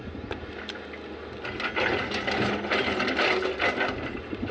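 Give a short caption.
Volvo crawler excavator digging: irregular clanks, knocks and scraping as the bucket works into rocky soil, coming in two busy spells with quieter running between.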